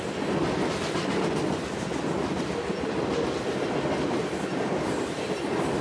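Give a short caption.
Freight locomotive's air horn sounding a series of long blasts with short breaks at a grade crossing.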